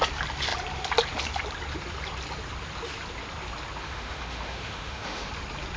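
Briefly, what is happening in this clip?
Shallow stream running steadily.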